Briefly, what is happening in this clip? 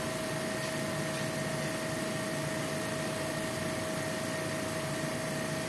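A machine motor running steadily, a constant whine over a hiss.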